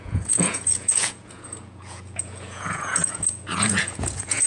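Small Jack Russell Terrier mix at play with a rope toy, making short bursts of growls and breathy huffs.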